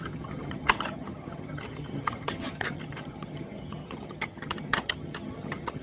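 Hard plastic toy car parts clicking and tapping together as the upper body of a toy Formula One car is fitted onto its base by hand: irregular sharp clicks.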